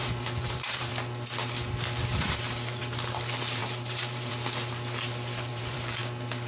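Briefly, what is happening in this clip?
Clear plastic bubble wrap crackling and crinkling as hands tear it open and pull it off plastic bottles, with a few louder snaps, over a steady low hum.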